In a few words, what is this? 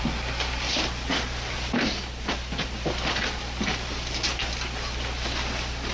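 rustling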